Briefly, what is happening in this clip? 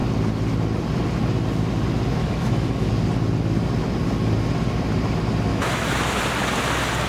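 Sailboat's Vetus M3.29 three-cylinder inboard diesel running steadily under way.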